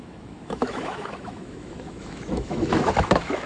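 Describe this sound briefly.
Kayak paddle strokes.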